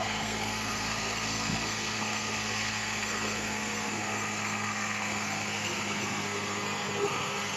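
A 2003 Toyota RAV4's 2.0-litre VVT-i four-cylinder engine idling steadily, heard close up over the open engine bay.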